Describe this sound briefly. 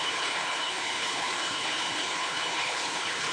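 Jet engines of an Etihad Airbus A321-231, its IAE V2500 turbofans running at taxi power as it rolls along the taxiway: a steady rush with a high whine held throughout.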